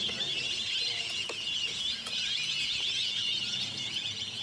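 Large flock of birds calling all at once: a dense, continuous chatter of many overlapping high calls and whistles, with one sharp click about one and a half seconds in.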